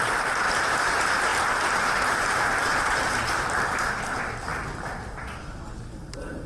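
Large audience applauding. It starts abruptly, stays loud for about three seconds, then dies away over the next few seconds.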